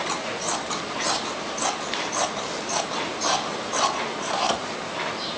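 Fabric scissors snipping through cotton cloth, about two cuts a second, stopping about four and a half seconds in, as one edge of the piece is trimmed straight.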